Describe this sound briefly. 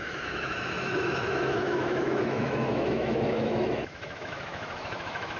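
A 5-inch-gauge live-steam model locomotive hauling a riding train, its running gear getting louder as it comes close and passes.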